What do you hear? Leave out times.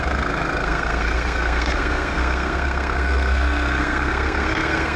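Superkart engine heard from on board at racing speed, revving up along the straights and dropping back off the throttle into the corners, over and over.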